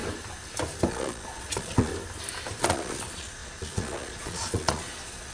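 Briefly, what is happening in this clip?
Wooden spoon stirring a thick sesame-and-hazelnut paste in an aluminium pot.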